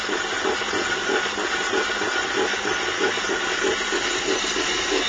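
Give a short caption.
CEREC 3 dental milling unit running: its diamond burrs grind a porcelain block under water spray to cut a ceramic onlay, a steady grinding whir with a fast, uneven flutter.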